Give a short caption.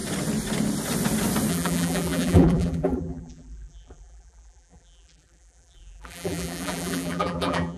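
Dump trailer's crank-operated roll tarp being cranked over a load of construction trash.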